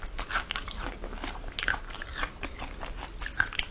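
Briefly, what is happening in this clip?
Close-up crunching and chewing as a frozen chocolate treat is bitten: a dense run of hard cracks and crackles from the frozen coating, with chewing between bites.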